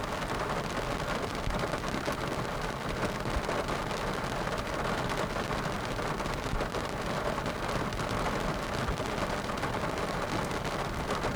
Soundscapes > Nature
Light Autumn Rain on the Car Windscreen Front Glass #002
The sound of the rain on the windscreen front glass of my car
nature, raining, water, weather, glass, field-recording, window, car, autumn, rain, windshield, windscreen